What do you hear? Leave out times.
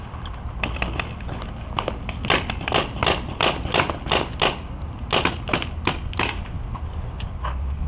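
Paintball markers firing in strings of sharp pops.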